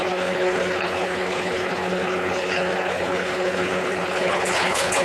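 A steady machine hum, with a few light clacks as metal parts are handled and set down, most of them near the end.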